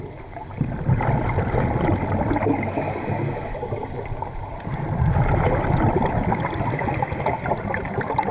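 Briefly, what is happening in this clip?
Scuba divers breathing through their regulators underwater.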